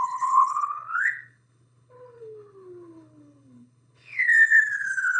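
African grey parrot giving three long gliding whistled calls: a rising one, a fainter lower one falling, and a loud falling one near the end.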